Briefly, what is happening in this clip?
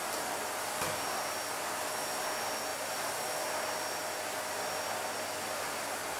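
Vacuum cleaner running steadily: an even rushing hiss with a thin steady whine through it, and a few faint knocks.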